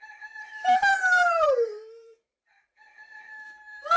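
Rooster-crow alarm clock sounding its recorded cock-a-doodle-doo twice, about three seconds apart, each call ending in a long falling note, with a rottweiler howling along.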